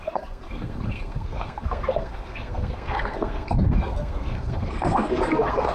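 Sea water lapping and sloshing in small irregular splashes against a small boat's hull, the biggest slosh a little past the middle, over a low rumble of wind on the microphone.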